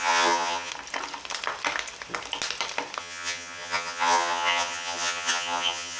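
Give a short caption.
Raw sausages frying in a thin layer of oil in a nonstick pan.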